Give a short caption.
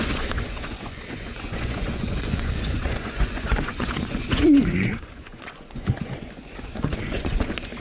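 Mountain bike rolling along a dirt and rock trail: steady tyre noise with many small knocks and rattles from the bike over the rough ground.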